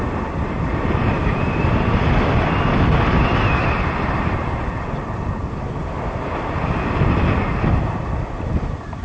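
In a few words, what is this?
wind noise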